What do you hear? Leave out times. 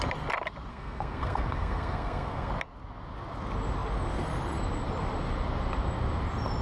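Road traffic passing at a busy city intersection, a steady rumble of car and truck engines. A few knocks and brief dips come as the camera is handled.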